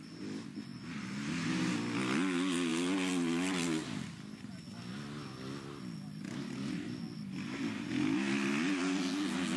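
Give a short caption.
Dirt bike engines running and revving, their pitch rising and falling again and again as the bikes ride.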